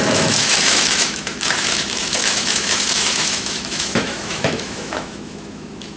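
Plastic snack wrapper crinkling loudly as it is handled for about four seconds, then a few separate crackles as the crinkling dies down.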